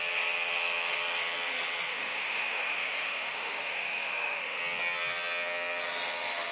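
Corded electric hair clippers buzzing steadily as they shave a head down to the scalp.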